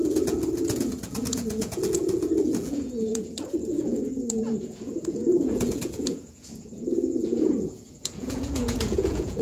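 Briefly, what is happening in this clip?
Domestic pigeons cooing steadily.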